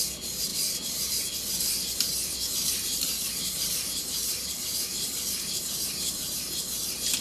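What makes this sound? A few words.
knife sharpening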